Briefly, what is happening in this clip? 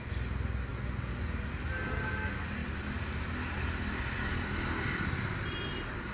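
Insects droning, a continuous high-pitched buzz.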